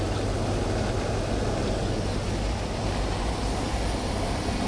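Steady drone of a small high-wing jump plane's piston engine and propeller, heard from inside the cabin while it climbs, with a strong low hum.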